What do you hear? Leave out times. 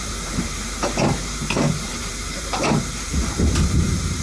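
Metro train standing with a steady hiss.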